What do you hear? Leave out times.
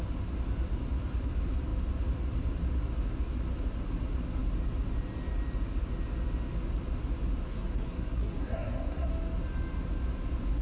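Seattle Link light rail train running between stations, heard from inside the car: a steady low rumble of wheels on rail.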